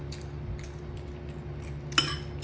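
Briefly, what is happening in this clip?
Scattered clinks and taps of tableware, a ceramic rice bowl and plate being handled on the table, each a short sharp click with a brief ring.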